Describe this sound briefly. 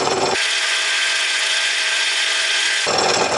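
Dore Westbury milling machine spindle running a woodworking router bit, milling a radius along the edges of a metal cylinder block: a steady whirring machine noise with the sound of the cut.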